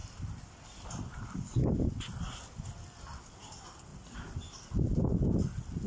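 A flock of young lambs moving about in a pen, with a louder burst of sound about one and a half seconds in and louder, repeated sounds in the last second.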